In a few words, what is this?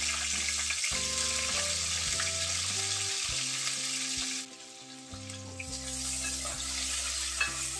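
frying food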